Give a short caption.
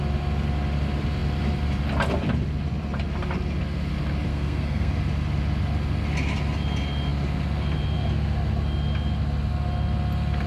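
2017 Takeuchi TB240 mini excavator running, its diesel engine and hydraulics working as the boom and bucket move, with a few clanks.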